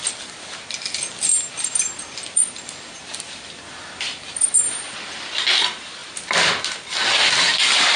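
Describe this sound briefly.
Small steel hardware for a generator wheel kit (bolts, washers and nuts) clinking and jingling as it is sorted by hand, with irregular knocks and scrapes as the generator frame and wooden boards are moved.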